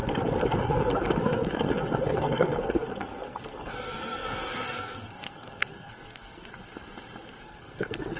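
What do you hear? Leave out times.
Scuba diver breathing through a regulator underwater: a short hiss on each inhale.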